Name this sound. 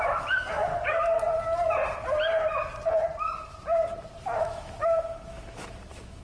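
dog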